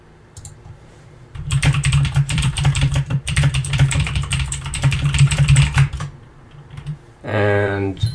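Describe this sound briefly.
Rapid typing on a computer keyboard.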